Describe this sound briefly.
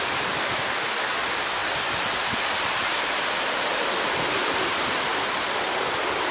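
Steady, even rushing outdoor background noise, with no distinct events.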